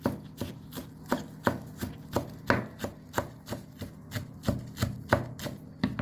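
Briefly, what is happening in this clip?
Kitchen knife chopping green onions on a wooden cutting board.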